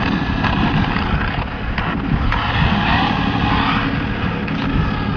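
Wind rumbling on the microphone while a twin-motor Arrma Infraction RC car drives off along the road. Its motors and tyres make a faint whir that swells about two and a half seconds in.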